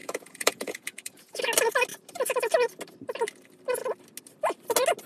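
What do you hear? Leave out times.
Small clicks, taps and rattles of a battery LED lamp's painted housing, screws and a precision screwdriver being handled during reassembly.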